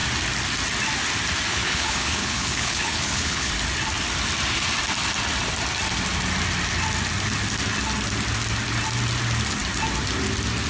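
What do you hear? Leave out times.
Heavy rain pouring steadily onto wet pavement and street.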